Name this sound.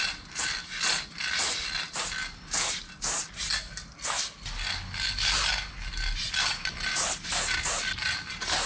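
spray can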